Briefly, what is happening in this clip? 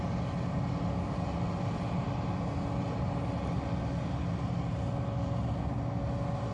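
John Deere 9500 combine harvester running steadily while cutting wheat, a heavy engine hum with fixed tones.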